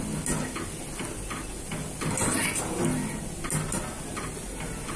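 A few faint, sharp clicks, one about half a second in, one a little before the middle and a quick pair later, over light handling noise.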